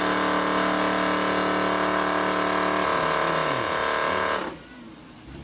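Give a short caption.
Car engines.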